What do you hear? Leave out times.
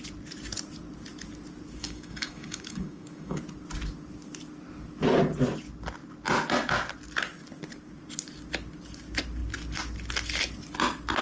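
Hands handling slime and small clear plastic slime tubs: scattered clicks, rustles and squishes in irregular clusters.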